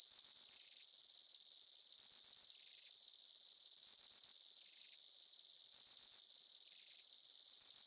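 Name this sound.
insects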